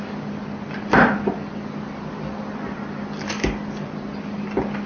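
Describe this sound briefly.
Kitchen knife cutting through a block of butter onto a wooden cutting board: about five short knocks of the blade meeting the board.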